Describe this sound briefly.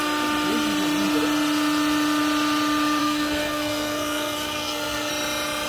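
Vertical hydraulic clothes baler's electric motor and hydraulic pump running with a steady hum.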